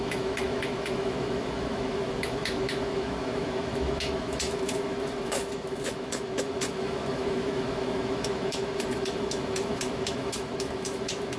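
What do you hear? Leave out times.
A hammerstone striking the edge of a stone biface in flintknapping: sharp, light clicking strikes in short quick runs.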